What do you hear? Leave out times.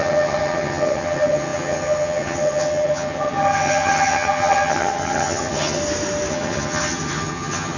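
Stadler Euro6000 electric locomotive pulling a container train away and past, with a steady hiss, a steady whine and a lower whine rising as it gathers speed.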